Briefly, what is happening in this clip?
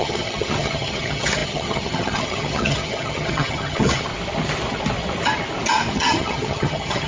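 Pork blood stew simmering in a wok, bubbling steadily.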